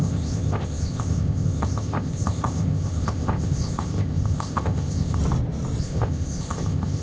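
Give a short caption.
Steel knife edge being drawn freehand across a Venev diamond sharpening stone, a soft scratchy rubbing in a steady run of back-and-forth strokes.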